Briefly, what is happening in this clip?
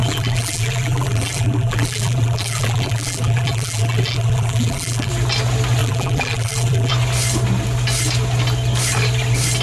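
Small electric motor of a miniature DIY tractor running with a steady hum.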